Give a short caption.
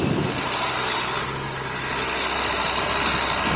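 A John Deere 8000-series six-cylinder diesel tractor working hard, pulling a disc harrow through the soil with a loud, dense engine drone.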